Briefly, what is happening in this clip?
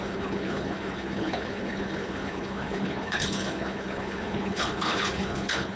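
A spiced onion masala with yogurt frying in an aluminium pot, a steady sizzle and bubble.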